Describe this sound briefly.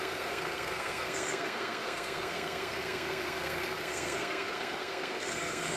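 Milling machine running steadily as a custom V-shaped end mill takes a light pass cutting a V slot along a 1144 steel bar, a steady mechanical hum with intermittent high-pitched cutting noise.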